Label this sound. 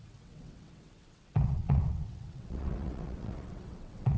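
drum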